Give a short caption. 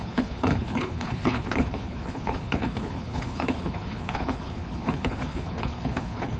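Scattered clicks and knocks of a metal crossbar dent puller being handled and taken off a glued pulling tab on a car hood, over a steady low hum.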